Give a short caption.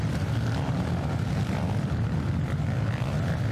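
A field of motocross motorcycles racing together, many engines revving and running at once, loud throughout.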